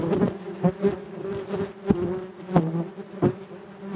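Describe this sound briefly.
A swarm of yellow jackets buzzing close around a phone's microphone: a steady drone that swells loudly several times as wasps fly right past it, with frequent sharp ticks throughout.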